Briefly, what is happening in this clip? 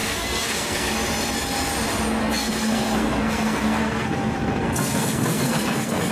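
BNSF diesel-hauled freight train passing.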